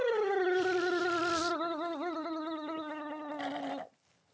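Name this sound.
voice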